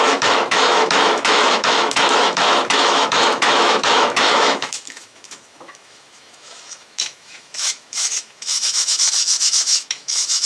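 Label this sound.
wire brush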